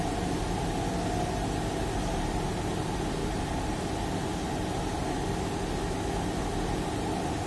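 Steady hum and rumble of running machinery, level and unchanging, with no distinct events.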